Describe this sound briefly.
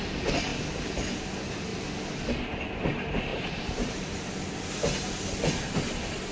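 Passenger coach wheels rolling slowly over rail joints and points, heard from aboard the train: irregular clicks and knocks over a steady rumble, with a faint steady low hum underneath.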